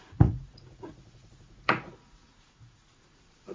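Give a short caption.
Small metal parts of a Necchi Supernova sewing machine's handwheel assembly being handled and fitted by hand: scattered clicks and knocks against the tabletop and the machine.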